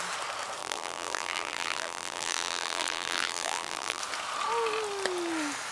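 Close rustling and crumbling of moist soil and leaf litter handled by hands, with scattered small ticks. A few short chirps and, about five seconds in, one longer falling hoot-like call.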